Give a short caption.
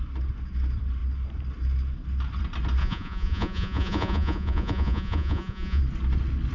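Poma fixed-grip double chairlift running.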